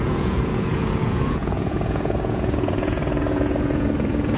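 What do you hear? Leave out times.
Police helicopter rotor beating overhead, mixed with passing lowrider cars rolling by at low speed.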